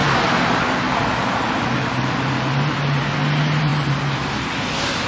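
Steady outdoor road-traffic noise: a low, constant hum over a hiss.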